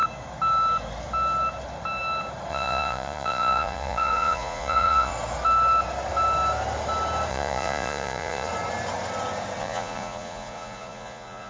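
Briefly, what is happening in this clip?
New Holland motor grader's diesel engine running under load, a steady heavy rumble.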